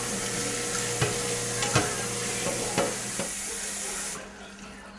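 Kitchen tap running into a sink during dishwashing, with a few sharp clinks of dishes. The water shuts off about four seconds in.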